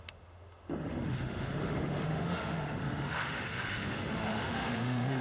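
Rally car engine revving hard as the car comes up the street, its pitch dipping and climbing, then rising steadily near the end as it accelerates. Before that, about a second of quieter outdoor background ends in an abrupt jump in loudness.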